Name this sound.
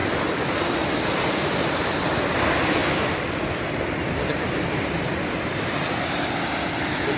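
waves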